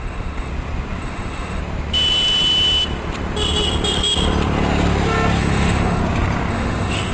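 Road traffic rumbling past, swelling midway as vehicles draw near, with a high horn sounding for almost a second about two seconds in and shorter horn beeps a little later and again near the end.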